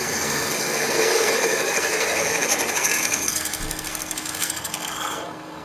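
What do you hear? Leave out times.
Manual milling machine running with its spindle turning a drill bit against a free-machining steel cylinder.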